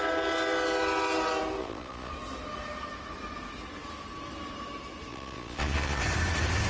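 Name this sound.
train horn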